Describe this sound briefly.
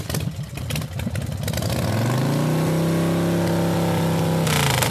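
Motorcycle engine starting and running roughly.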